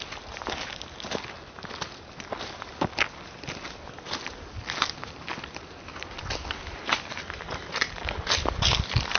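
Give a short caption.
Footsteps crunching through dry leaf litter, twigs and grass on a forest floor.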